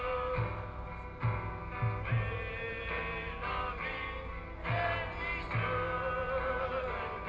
National Dr. Sun Yat-sen Memorial Hall - Workers protest
Workers protest, Sony PCM D50 + Soundman OKM II